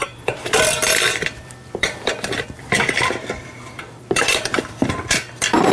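Steel tire spoons clinking and scraping against a dirt bike's spoked rear rim as the tire bead is levered off in small bites: irregular metallic clicks and knocks, busiest near the end.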